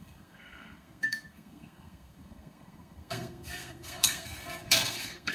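A spoon clinking in a small metal saucepan as it stirs, with a single click early on, then a run of louder clinks and knocks over the last two and a half seconds as the spoon, the glass jar and its lid are handled.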